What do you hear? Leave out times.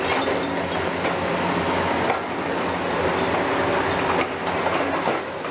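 The diesel engines of a Kiesel KMC 600 high-reach demolition excavator and a Hitachi excavator run steadily, with the crunching and clattering of masonry and debris being torn down and falling.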